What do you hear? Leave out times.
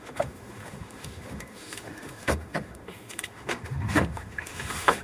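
Water sloshing against a wooden outrigger boat, with irregular knocks and thumps on the hull as a trap rope is hauled in over the side.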